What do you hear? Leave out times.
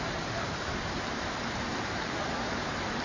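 Floodwater rushing past in a steady, loud wash of water noise.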